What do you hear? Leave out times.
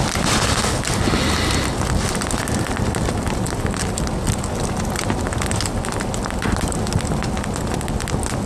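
Campfire crackling, with irregular sharp pops and snaps.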